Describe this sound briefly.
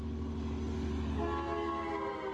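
Passing semi trucks sounding multi-tone air horns over diesel engine and road noise.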